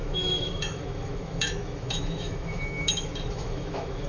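Light metallic clinks from a stainless steel bowl as a hand mixes gram flour and water in it, about five short rings spread unevenly, the loudest about three seconds in.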